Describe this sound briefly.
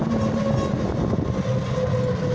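Ride inside a moving three-wheeled city safari rickshaw: steady running and road noise with a constant whine.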